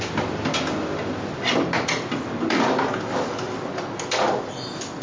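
Hand tools being handled and used on metal: irregular clicks and clinks, with a few short scraping, rattling strokes.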